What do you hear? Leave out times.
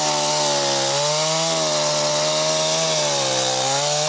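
Stihl two-stroke chainsaw running at high revs while cutting into a felled log. The pitch dips and recovers over and over as the chain bites into the wood.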